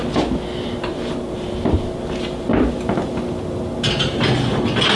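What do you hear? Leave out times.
A ceramic casserole dish handled at the wire rack of an open oven: a few light knocks.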